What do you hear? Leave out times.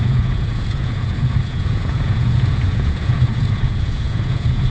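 Classic cross-country skiing in set tracks.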